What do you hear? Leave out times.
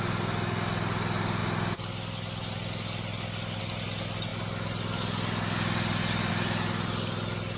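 Riding lawn mower engine running steadily, driving the backyard ski tow rope looped around its rear wheel.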